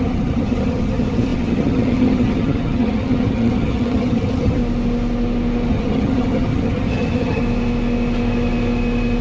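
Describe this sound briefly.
Sawmill machinery running: a steady hum, heard from inside an operator's glass-walled cab.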